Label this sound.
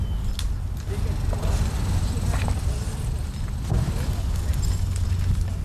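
players shouting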